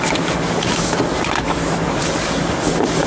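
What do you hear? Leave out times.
Plastic centre-console trim being pried loose and handled: irregular clicks and snaps of the plastic panel and its clips, over a steady low hum.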